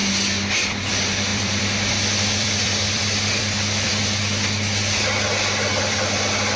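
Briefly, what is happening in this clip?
Borewell drilling rig running.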